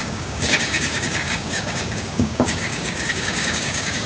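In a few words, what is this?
colored pencil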